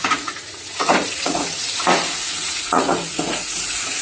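Coconut slivers and sliced onion sizzling in hot oil in a pan while a spatula stirs them, with a scraping stroke about every half second to a second over the steady sizzle.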